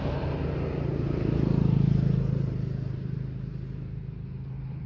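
Engine of a motor vehicle going past, a low steady hum that swells to its loudest about two seconds in and then fades away.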